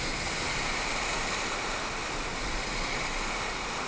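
Whitewater rapids rushing around an inflatable raft, a steady roar of churning river water, easing slightly over the last couple of seconds.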